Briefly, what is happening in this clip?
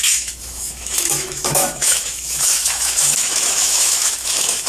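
Large fabric scissors cutting through a sheet of pattern paper in repeated snips, with the paper rustling and crinkling as it is turned and handled.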